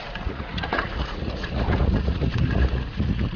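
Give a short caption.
Mountain bike ridden over a rough track: tyres crunching and the bike rattling in irregular knocks, with wind buffeting the microphone in gusts.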